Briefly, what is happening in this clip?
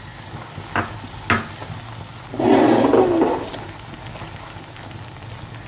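Silicone spatula working gram flour into hot ghee in a metal frying pan, over a faint steady frying hiss.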